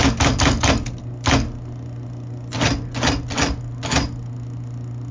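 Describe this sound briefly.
IBM Correcting Selectric III electric typewriter typing.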